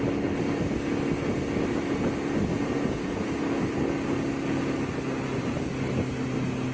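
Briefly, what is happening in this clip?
Fishing boat's engine running steadily.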